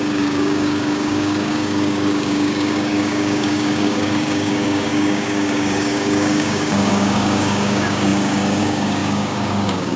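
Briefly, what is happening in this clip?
Battery-powered toy ride-on Jeep driving on grass.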